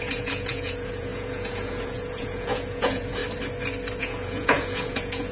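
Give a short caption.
Fish scaler scraping the scales off a common pandora: quick, irregular runs of light clicks and ticks.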